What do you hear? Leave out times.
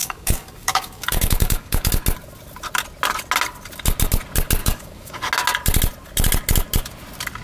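Knocks and clatter of MDF boards being handled and fitted together.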